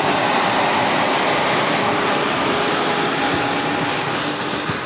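Amtrak Acela Express trainset passing close by at speed: a steady loud rush of steel wheels on rail and air, easing slightly as the coaches go by. A short horn blast sounds right at the end.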